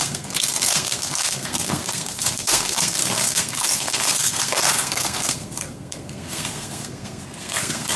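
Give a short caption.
Foil trading-card packs crinkling and tearing open as they are pulled from a cardboard hobby box.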